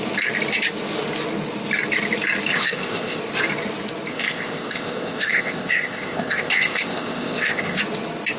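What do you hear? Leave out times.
Metal tongs clinking and scraping in an aluminium sauté pan as spinach is tossed over a gas burner.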